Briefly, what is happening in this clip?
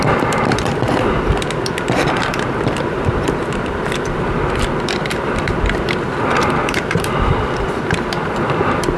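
Small irregular plastic clicks and snaps of a Transformers Energon Starscream action figure's joints and panels being moved by hand during its transformation to jet mode.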